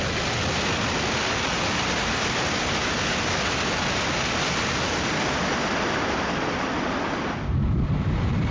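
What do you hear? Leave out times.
Shinkansen bullet trains passing at high speed close by: a loud, steady rush of air and rail noise.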